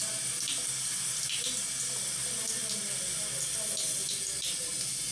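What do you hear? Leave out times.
Tap water running steadily into a sink, with a few short scratchy strokes of a cartridge razor on a lathered scalp.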